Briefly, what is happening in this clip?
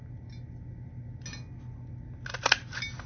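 A handheld paper craft punch clacking shut.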